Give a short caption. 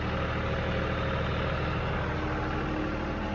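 John Deere utility tractor's diesel engine running steadily as the tractor drives through tall grass, a constant drone with a few steady higher tones over it.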